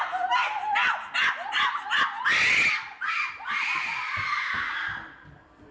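Person yelping, a fast string of short high-pitched cries, then a loud scream about two seconds in, followed by a long drawn-out cry that fades out before the end.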